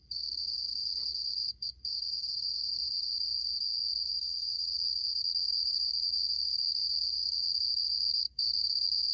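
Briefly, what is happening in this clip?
A cricket singing loudly close up: a steady, high-pitched trill broken only by short gaps.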